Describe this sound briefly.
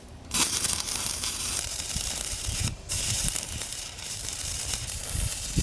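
Stick (arc) welding.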